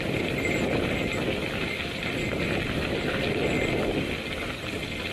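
Mountain bike rolling along a dirt singletrack: a steady crunching, rattling noise from the tyres on the packed dirt and gravel and from the bike's frame.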